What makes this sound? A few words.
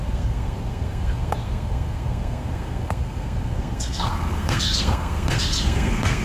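ball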